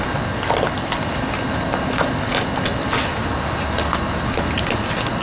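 A deer and a raccoon crunching scattered feed: irregular sharp clicks and cracks, roughly a dozen, over a steady hiss.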